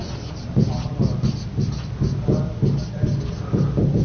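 Chalk writing on a blackboard: a quick run of short scratching strokes and light taps as a word is written out.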